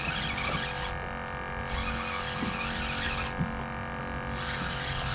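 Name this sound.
fishing reel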